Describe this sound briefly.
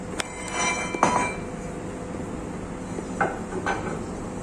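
Metal clinks and clanks as a stand is set under a dirt bike.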